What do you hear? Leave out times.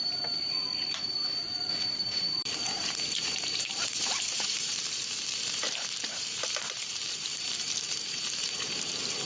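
Minced garlic frying in hot oil in a nonstick pan.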